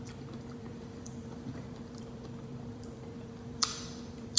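A man quietly chewing a mouthful of gumbo over a steady low hum, with two sharp clicks near the end.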